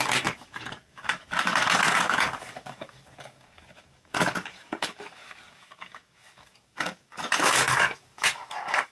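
Small plastic retractable tape measures and their packaging being handled: scattered sharp clicks and plastic rustling, with a longer rustle about one and a half seconds in and another about seven and a half seconds in.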